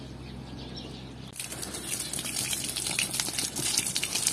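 Water from a garden hose splashing and pattering onto stones and soil, starting suddenly about one and a half seconds in, as the soil between freshly laid path stones is soaked so it settles.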